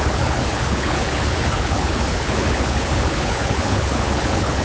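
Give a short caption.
Steady loud roar of a military transport aircraft in flight, heard inside its cargo hold: an even rush over a deep rumble, with a steady whine held on one pitch.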